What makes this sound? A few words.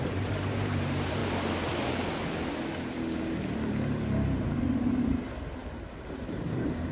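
jet ski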